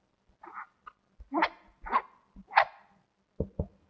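A dog barking three times in quick succession, after a couple of fainter short calls, followed by two dull thumps near the end.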